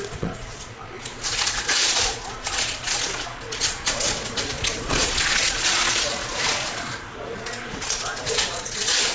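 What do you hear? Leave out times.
Foil hockey card pack wrappers crinkling and tearing open in repeated short bursts, with cards handled and shuffled between them.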